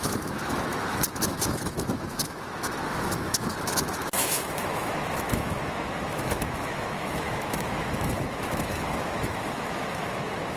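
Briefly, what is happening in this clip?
Storm wind and heavy breaking surf: a continuous rushing noise that surges and falls back unevenly.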